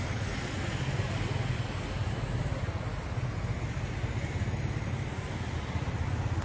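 Street traffic noise: a steady low engine rumble under a wash of road noise, with no distinct events.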